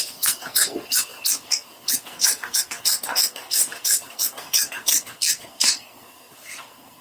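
Scissors snipping through cotton-linen sheet fabric in quick repeated cuts, about three snips a second, stopping about five and a half seconds in.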